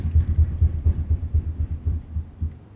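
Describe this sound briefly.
Desk microphone being handled or bumped.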